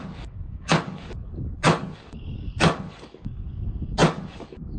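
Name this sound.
rifle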